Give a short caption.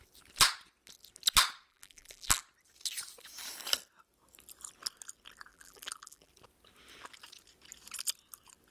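Bubble gum chewed and popped close to the microphone: wet smacking and clicking throughout, with sharp, loud gum pops in clusters.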